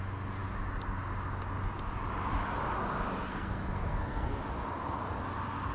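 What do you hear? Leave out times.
Riding noise from an early-1990s Bianchi Alante mountain bike, with low wind rumble on the chest-mounted camera's microphone. Motor vehicles pass.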